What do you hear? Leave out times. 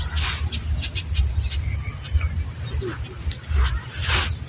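Steady high-pitched insect buzz with birds chirping.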